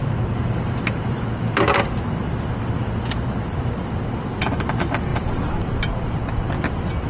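Small clicks and knocks of a steel antenna J-mount and spirit level being handled against a shed wall's siding while it is levelled and marked, loudest as a pair of knocks about one and a half seconds in. A steady low outdoor hum runs underneath.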